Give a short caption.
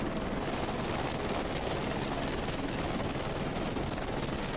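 Helicopter engine and rotor running steadily at close range.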